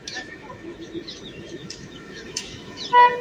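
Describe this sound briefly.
Birds chirping.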